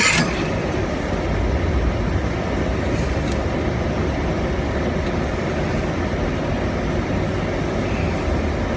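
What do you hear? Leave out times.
Truck engine idling, heard from inside the cab.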